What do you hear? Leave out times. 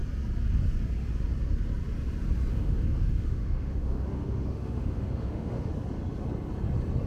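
Motor scooter engine running steadily while riding.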